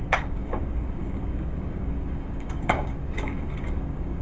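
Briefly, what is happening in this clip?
Fingernails picking and scratching at the plastic shrink wrap on a Blu-ray/DVD case: scattered small clicks and ticks.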